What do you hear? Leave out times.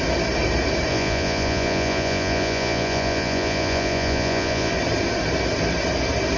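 Vintage 1940s Preway P4521 two-burner camp stove's pressurized burner running with a steady hiss under a pot of water being brought to the boil.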